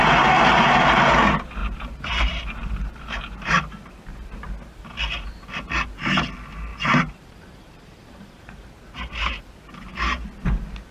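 Sail winch servo of a radio-controlled sailboat running, heard through the hull as a steady rasping whirr that cuts off suddenly about one and a half seconds in as it trims the sail. Afterwards only faint, scattered small splashes and knocks of water against the hull.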